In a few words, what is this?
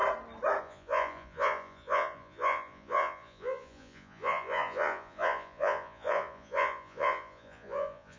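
dog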